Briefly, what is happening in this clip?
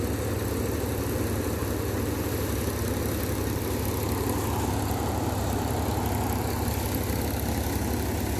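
Mahindra Yuvo 275 DI tractor's diesel engine running steadily, driving a Surjeet paddy thresher whose drum and fans add a constant mechanical din.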